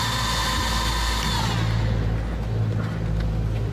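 A small electric motor, blower-like, running with a steady whir and a high whine. A click comes a little over a second in, and the whir winds down and stops; a low hum remains.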